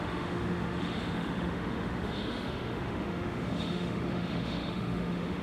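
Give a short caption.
An MBTA Green Line light-rail trolley humming at low speed over steady street noise.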